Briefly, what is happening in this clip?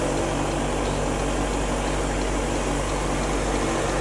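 Motor vehicle engine running with a steady low hum.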